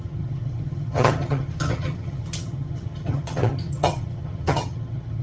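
A utensil scraping and knocking against a pan in short, uneven strokes, about one to two a second from a second in, while a gravy base of flour, oil and butter is stirred. A steady low hum runs underneath.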